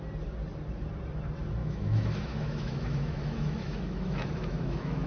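NCR cash machine's dispenser running as it counts out and presents banknotes: a steady mechanical whirr over a low rumble, with a faint click a little after three and a half seconds in.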